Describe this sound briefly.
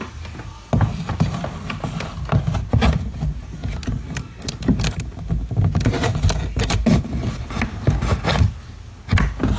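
Kitten moving about in a cardboard box: rustling, scratching and bumps against the cardboard and blanket close to the microphone.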